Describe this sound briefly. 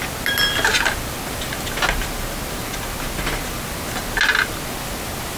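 Hard plastic calculator parts and small tools clicking and knocking as they are handled and set down on a tabletop: several separate taps.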